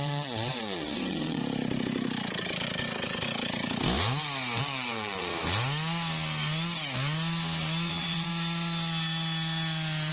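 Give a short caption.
Stihl MS660 two-stroke chainsaw cutting into a teak trunk at full throttle, its engine note steady under load. The throttle is let off several times: briefly.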